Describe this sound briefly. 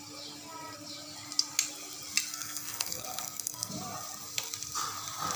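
Metal spoons clicking and scraping against a bowl as gram-flour batter is spooned over a chicken pakora.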